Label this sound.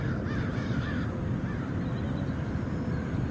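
bird flock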